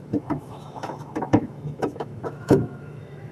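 Lid of a metal can being pried open with a screwdriver-like tool: faint, irregular metallic clicks and small knocks as the lid works loose, with a few sharper clicks in the second half.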